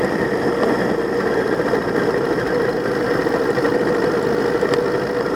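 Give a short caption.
Motorcycle engine running steadily on the move, heard through an onboard camera with road and wind noise.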